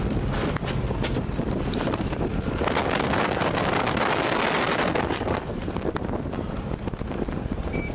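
A police car driving fast over a dirt airstrip, heard from inside the car: engine and tyre rumble with wind buffeting the microphone, loudest about three to five seconds in. Two short high beeps come at the very end.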